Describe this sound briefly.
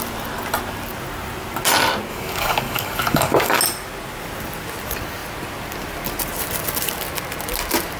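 Plastic courier wrapping on a parcel being picked at and torn open with a pointed tool: rustling and scratching.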